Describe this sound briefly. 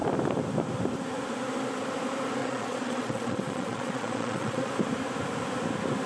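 A large honeybee swarm in flight: the steady, dense hum of many bees buzzing together in the air around the hive.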